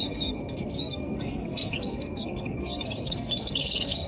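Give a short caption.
Several small songbirds twittering and chirping continuously, with many quick calls overlapping.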